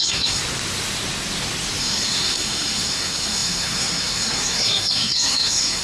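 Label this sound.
bird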